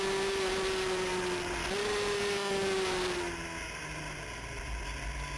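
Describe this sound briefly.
Onboard sound of a Skip Barber formula race car's engine at racing speed.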